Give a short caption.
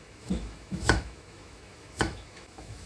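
Kitchen knife cutting garlic cloves against a thick round wooden chopping board. A few scattered knocks come first.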